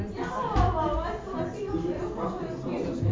Kleinmünchen, Linz, Österreich - café silvia
café silvia, linz-kleinmünchen